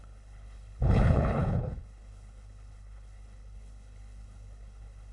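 A single rush of air noise on the microphone, lasting about a second and starting about half a second in, over a steady low hum.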